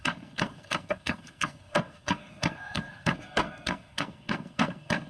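Wooden pestle pounding whole garlic cloves in a mortar: sharp, evenly spaced thuds, about three a second.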